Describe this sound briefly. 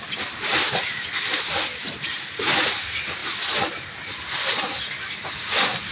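Long bundled-grass broom (jharu) sweeping a dry earthen floor.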